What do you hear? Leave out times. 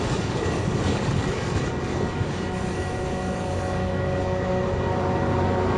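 Caltrain double-deck passenger cars rolling past at a grade crossing, their wheels running steadily on the rails.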